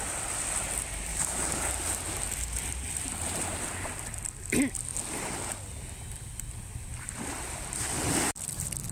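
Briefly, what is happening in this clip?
Small waves washing onto a sandy beach.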